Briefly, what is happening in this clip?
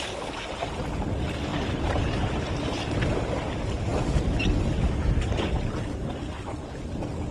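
African elephants wading and splashing in a waterhole, with scattered sloshes of water.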